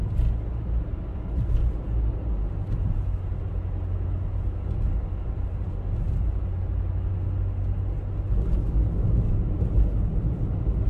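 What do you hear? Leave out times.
Steady low road and engine rumble inside a moving car's cabin, with a few faint clicks.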